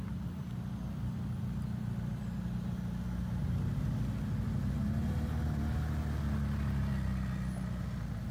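McLaren convertible's twin-turbo V8 running at low revs as the car rolls slowly past, a steady low engine note that grows a little louder midway and fades near the end.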